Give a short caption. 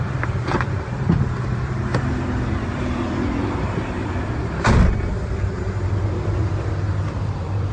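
Clicks and knocks from handling an open pickup truck cab door.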